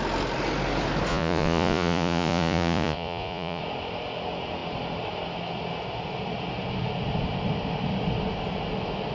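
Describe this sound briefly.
GE90 turbofan engines of a Boeing 777-300ER running as the airliner taxis close by.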